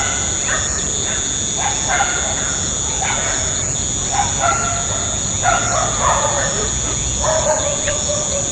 Bindastraat, Paramaribo, Suriname - dogs and frogs
dogs and frog in Paramaribo